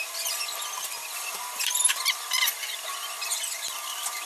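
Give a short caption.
Wire-mesh cage trap being worked by hand: a few sharp clicks and taps of wire.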